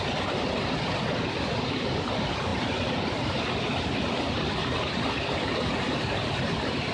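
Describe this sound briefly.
Flash-flood water rushing down a street: a steady, even rush of fast-moving muddy water.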